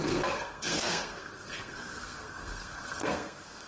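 A few short knocks and bumps as a baking tray of buns is handled and set down on a wooden table.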